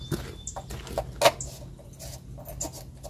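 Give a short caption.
Scattered light clicks and knocks of hands working at a fuel cap on the side of a JCB 330 skid steer loader.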